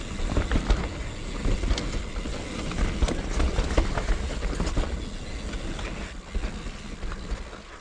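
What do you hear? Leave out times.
Mountain bike ridden fast down a dirt singletrack: wind rumbling on the microphone and tyres rolling on the dirt, with scattered clicks and knocks from the bike over bumps.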